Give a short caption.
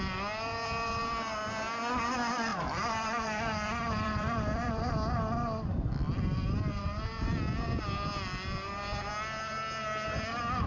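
Gas-powered RC hydroplane boat running at speed, its small two-stroke engine's pitch rising and falling with throttle and distance, briefly dropping off several times.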